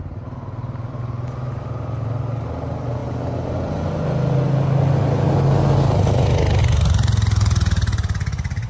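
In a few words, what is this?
ATV engine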